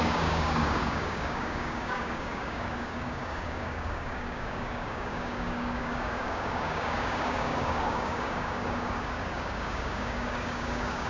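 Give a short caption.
Road traffic: motor vehicles passing.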